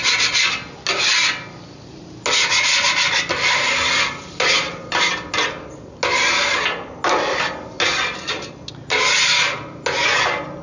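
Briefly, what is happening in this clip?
Flat metal scraper pushed in repeated rasping strokes across a warm, water-sprayed Blackstone griddle top, scraping off cooked-on food residue.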